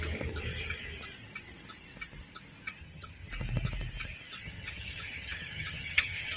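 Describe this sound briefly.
Inside a car's cabin on a wet road: scattered light ticks over a steady hiss, with a low rumble from the car and tyres that comes and goes.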